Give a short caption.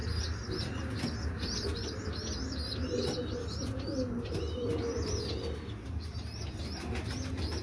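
Many racing pigeons cooing together, a continuous low burble.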